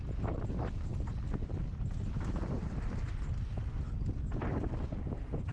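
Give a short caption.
Mountain bike riding fast down a dry, rocky dirt trail: tyres crunching and skidding over loose gravel and stones, and the bike rattling in rapid, irregular knocks, over a low rumble of wind on the microphone.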